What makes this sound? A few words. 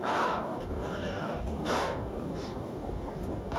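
breathing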